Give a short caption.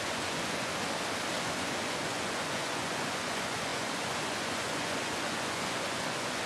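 Tall waterfall plunging down a rock face.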